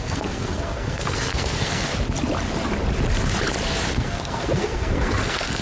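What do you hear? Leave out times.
Small boat being paddled.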